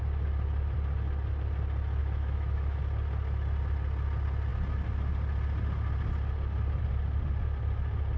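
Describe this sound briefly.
Semi truck's diesel engine idling.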